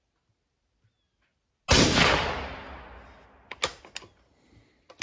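One suppressed rifle shot, 168-grain ELD Match load, about two seconds in, its crack echoing and dying away over about a second. A few sharp clicks follow about two and three seconds later.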